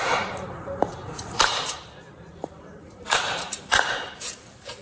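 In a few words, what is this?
wood block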